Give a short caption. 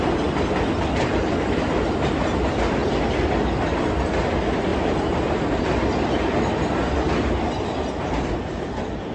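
R160B subway train pulling out and accelerating along the platform.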